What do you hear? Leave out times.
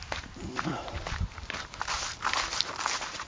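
Footsteps of a person walking over dirt and grass, irregular steps with brushing and rustling.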